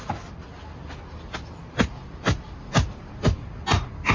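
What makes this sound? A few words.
cutting tool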